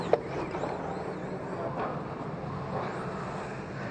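Electric RC drift cars running on the track: thin, high motor whines rise and fall as the cars accelerate and ease off, over a steady hiss. About a third of a second in there is one sharp knock.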